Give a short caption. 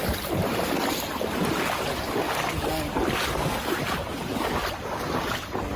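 Gusting wind buffeting the microphone outdoors.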